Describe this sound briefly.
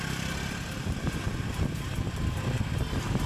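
Honda Super Cub's single-cylinder four-stroke engine running steadily under way, with wind rushing over the microphone as the bike moves.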